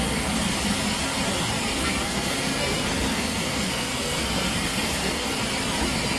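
Steady hiss of steam from a standing BR Standard Class 9F steam locomotive, with no exhaust beats.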